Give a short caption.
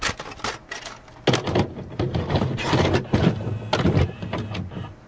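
Video-cassette recorder mechanism handling a tape: a run of plastic and metal clicks and clunks with a short motor whine.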